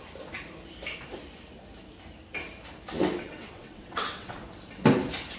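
Scattered short clinks and knocks of plates and bowls on a table, with small eating noises, as people eat by hand from their plates.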